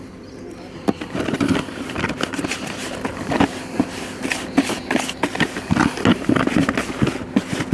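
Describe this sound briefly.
Damp fishing groundbait being mixed by hand in a metal bucket: an irregular crackling and rustling of crumbly feed squeezed and turned between the fingers.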